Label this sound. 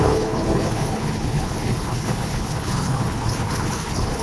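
train horn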